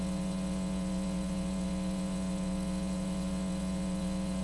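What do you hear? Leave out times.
Steady electrical mains hum with a buzzing stack of overtones, carried on the audio line.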